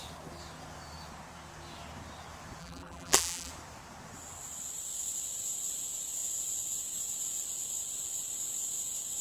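A single rifle shot about three and a half seconds in, sharp and loud. After it, a steady high-pitched insect drone, with fainter insect chirping before the shot.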